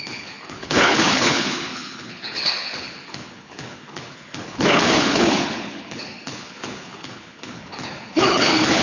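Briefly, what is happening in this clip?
Boxing gloves striking a hanging heavy bag.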